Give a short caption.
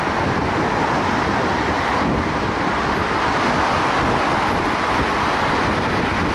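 Steady city traffic and road noise from a car driving in slow, dense multi-lane traffic.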